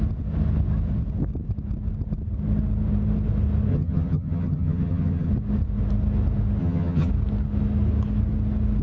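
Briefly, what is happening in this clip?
Steady engine drone, an even low hum, with wind rumbling on the microphone.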